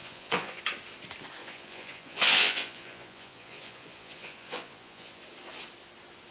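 Hollow clear plastic ball knocked and rolled about by a puppy on carpet: a few light clicks, then a louder clatter about two seconds in, and a couple of faint knocks later.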